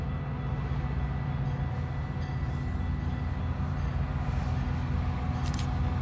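Metra diesel commuter train approaching: a steady low rumble of its locomotive that grows slightly louder as it nears.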